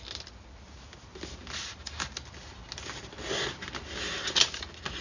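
A sheet of kami origami paper rustling and scraping softly as fingers fold an edge over and run along the fold to sharpen the crease, in a series of short, faint strokes.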